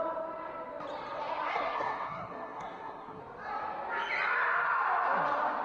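Voices calling and shouting, echoing in a large sports hall, louder from about four seconds in, with a few sharp impacts from badminton play.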